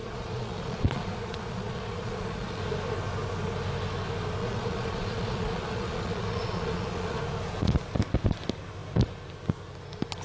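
Steady hum and rumble of a bus in motion, heard from inside. There is one sharp knock about half a second in and a quick run of loud sharp knocks and rattles near the end.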